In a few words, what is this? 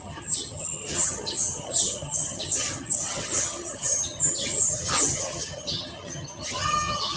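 bird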